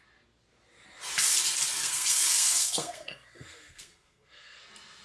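Bathroom sink tap running hard for about a second and a half, then cut off, with a few low knocks after it. This is typical of rinsing a razor between strokes while shaving. Near the end comes a fainter hiss of scraping, like a razor drawn through lather.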